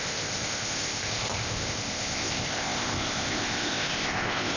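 River water rushing over rocks, a steady wash of noise that grows a little louder; a single sharp click nearly one and a half seconds in.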